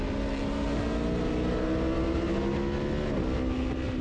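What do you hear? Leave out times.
Aprilia Tuono V4 motorcycle engine with a Gabro Stage 3 tune, pulling hard through the gears.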